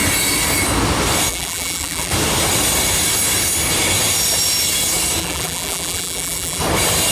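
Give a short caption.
Freight train tank cars rolling past at close range: a steady rolling noise from the steel wheels on the rails, with high-pitched squealing from the wheels throughout.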